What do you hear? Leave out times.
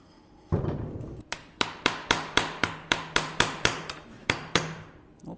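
A hammer taps the steel shell of a Volvo torque converter from an Aisin AW55-51SN automatic transmission to knock its cut halves apart.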